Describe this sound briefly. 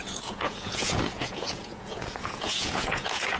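Potato chips crunching as they are bitten and chewed, in short irregular bursts, mixed with the rustle and flap of paper book pages being turned quickly.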